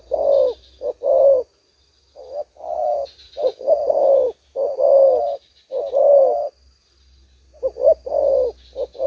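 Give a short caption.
Spotted doves cooing over and over in quick runs of low notes, with a faint high chirp repeating behind them. Late on, a low rumble joins in.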